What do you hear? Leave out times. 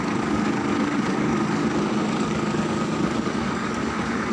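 Machinery of a plastic recycling and washing line running steadily: a constant drone with a whine over a lower hum, from the motors driving the plastic grinder, washing channels and chain conveyor.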